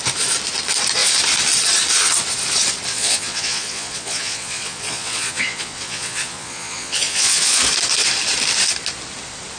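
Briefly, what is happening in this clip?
Cardboard box flaps being pulled open and crumpled newspaper packing rustling and crinkling under a hand, in several short bursts.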